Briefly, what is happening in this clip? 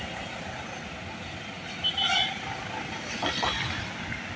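Road traffic on a bridge: motorbikes and cars passing with a steady rumble of engines and tyres.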